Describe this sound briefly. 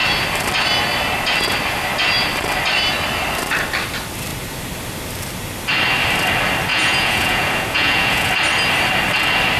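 Dry-fire pistol practice at a laser target simulator.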